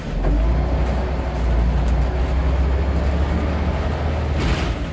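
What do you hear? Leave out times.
Scania Omnidekka bus's 9.3-litre DC9 diesel engine.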